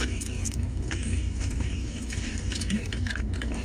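A steady low hum, typical of the fishing boat's engine running, with many small, irregular clicks and light rattles over it.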